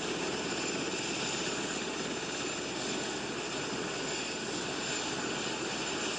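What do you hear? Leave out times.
Fire department rescue helicopter running steadily overhead: a loud, unbroken rotor and engine noise with a thin high whine over it.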